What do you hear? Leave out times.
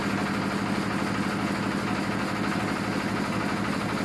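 Yanmar TF120M single-cylinder diesel engine running steadily with a rapid, even knocking beat, belt-driving a generator head.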